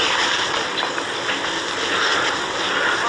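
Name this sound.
ambient noise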